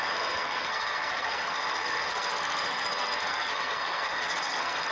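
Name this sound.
lathe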